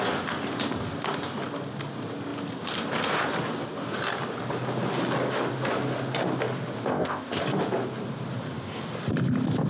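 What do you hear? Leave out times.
Loud close rustling and rubbing with scattered thumps: large paper plan sheets being handled and flipped over on an easel, with handling noise on a nearby microphone.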